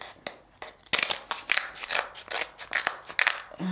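Kitchen scissors snipping through a king crab leg's shell: a run of sharp crunching cuts and cracks, a few at first and coming thick and fast from about a second in.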